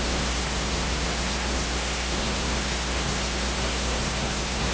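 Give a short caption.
Steady hiss with a low hum underneath, and no other sound.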